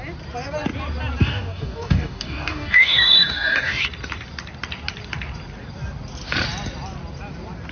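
Players calling out during a soccer game, with two dull thuds of the ball being kicked a second or two in. About two and a half seconds in comes a loud whistle lasting about a second, its pitch rising briefly and then falling.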